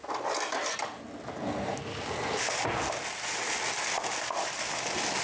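Handling noise as a white foam takeaway container is moved and opened on a kitchen counter: scattered sharp clicks and knocks, with rubbing and rustling between them.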